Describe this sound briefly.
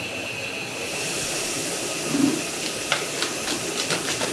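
Soybeans and water rushing into a stainless-steel soaking tank as a woven sack of dry soybeans is slit open and emptied.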